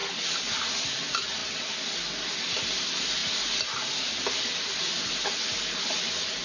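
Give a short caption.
Pork large intestine sizzling in a wok in soy sauce and rice wine while a spatula stirs it, with a steady frying hiss and scattered sharp taps and scrapes of the spatula against the pan.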